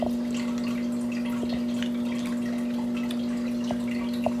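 Steady low electrical hum in a small room, with a few faint clicks and three brief light pings.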